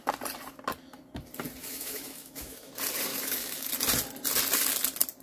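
A few light taps, then a clear plastic zip-top bag crinkling as it is handled, in several stretches from about one and a half seconds in.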